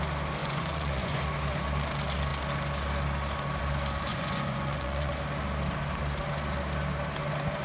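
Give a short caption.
Tractor engine running steadily as it drives a tractor-mounted rotary mower cutting grass.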